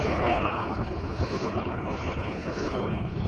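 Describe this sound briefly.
Industrial machine soundscape: a steady grinding, rumbling mechanical noise, like rolling rail stock, with short high metallic squeals scattered throughout.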